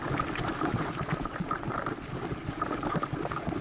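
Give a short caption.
Water rushing and splashing steadily along the hull of a Santana 525 sailboat moving under sail.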